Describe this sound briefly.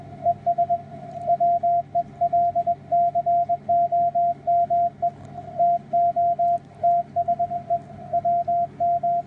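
Morse code (CW) on the 160-metre amateur band from a software-defined radio receiver: a single steady tone keyed on and off in quick dots and dashes, over faint band hiss and a low steady hum.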